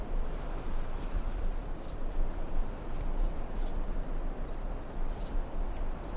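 Steady high-pitched insect chirring, like crickets, over an even background hiss and a low hum, unchanging throughout.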